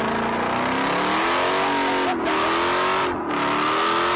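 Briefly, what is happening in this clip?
Chrysler 300's engine and spinning rear tyre in a burnout: the engine holds one steady high note.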